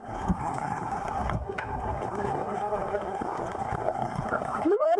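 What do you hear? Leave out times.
Underwater rushing and gurgling of water around a snorkeler's camera.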